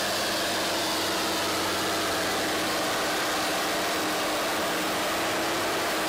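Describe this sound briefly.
Fendt 930 Vario tractor's six-cylinder diesel engine working hard under load as it drags a weight-transfer pulling sled, growing louder as it comes near, with a high whine that slowly falls in pitch.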